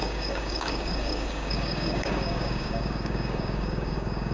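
A cricket chirping in a steady, evenly pulsed stream, breaking off briefly about one and a half seconds in. Two sharp clicks stand out, about a second in and about two seconds in.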